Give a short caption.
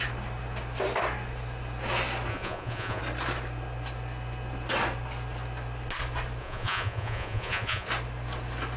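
Irregular clicks, taps and a few louder knocks of an electric dog clipper being handled on a metal diamond-plate grooming table, over a steady low hum.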